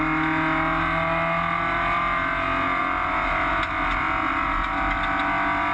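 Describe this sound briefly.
Porsche 944 race car's four-cylinder engine running hard at speed, heard from inside the stripped cockpit. Its pitch rises and falls with the throttle.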